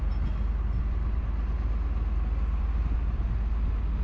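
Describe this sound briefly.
Heavy diesel machinery running steadily with a deep low rumble.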